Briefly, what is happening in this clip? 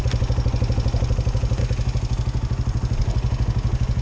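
Motor scooter engine idling steadily, with a few faint clicks early on.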